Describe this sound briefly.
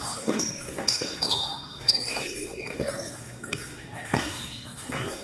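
Table tennis rallies: the ball clicking off paddles and the table in quick exchanges, with many separate knocks throughout, over indistinct voices in a large hall.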